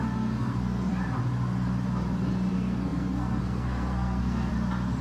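The soundtrack of a multi-screen video installation: a steady low drone with faint, indistinct voices over it.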